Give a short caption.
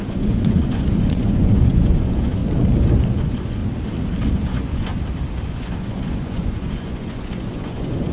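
Steady rain falling.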